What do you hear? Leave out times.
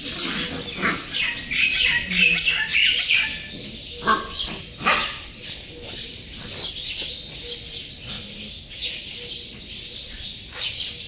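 Puppies play-fighting, with many short yips and small barks, and birds chirping in the background.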